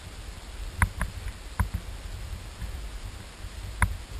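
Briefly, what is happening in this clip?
Wind buffeting the camera's microphone as a low rumble, with scattered faint clicks and knocks from the handheld camera pole being turned.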